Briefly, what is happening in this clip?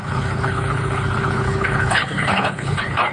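A John Deere loader's engine running steadily.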